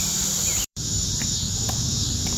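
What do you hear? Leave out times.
Insects chirring in a steady, high-pitched chorus.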